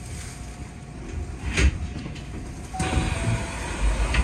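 Hankyu 1300 series electric train heard from the driver's cab as it draws into the platform and comes to a stop: low running rumble, a sharp clunk about one and a half seconds in, then louder rumbling with a brief tone and more knocks near the end.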